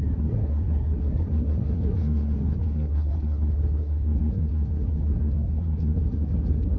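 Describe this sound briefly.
Road noise inside a car driving on a snow-covered highway: a steady low rumble of tyres and engine with a constant hum.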